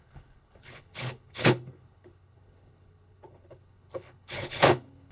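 Handling noises on a stainless refrigerator door and its hardware: some rubbing and a few sharp knocks and clacks, loudest about one and a half seconds in and again near the end.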